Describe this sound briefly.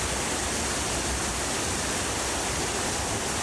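Mountain stream water flowing, a steady even rush of noise.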